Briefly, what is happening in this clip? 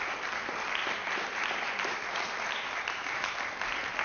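Audience applauding.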